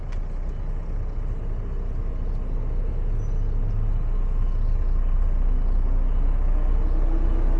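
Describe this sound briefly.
Traffic on a busy city street: a steady rumble of buses and cars going by.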